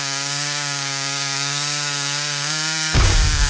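STIHL MS 661 two-stroke chainsaw held at full throttle in a cut, running at a steady high pitch. About three seconds in, a much louder, bass-heavy sound cuts in over it.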